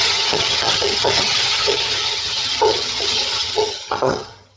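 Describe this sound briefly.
Diced onions, celery and carrot sizzling in oil in a stainless steel pot as they sweat, stirred with a wooden spoon, with a few knocks of the spoon against the pot.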